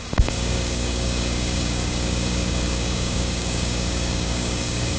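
Blank tape audio at the end of the programme: one sharp click a little under half a second in, then steady hiss with a low hum.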